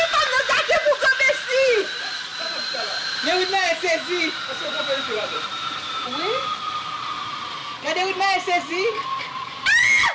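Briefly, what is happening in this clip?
Loud, excited screaming and shrieking from a man and a woman, in several long shouts and many short cries, as blue smoke pours from hand-held gender-reveal smoke cannons.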